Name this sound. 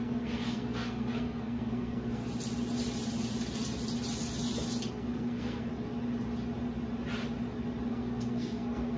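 kitchen appliance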